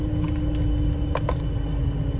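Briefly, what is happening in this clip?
Dodge Journey's engine idling steadily, heard from inside the cabin.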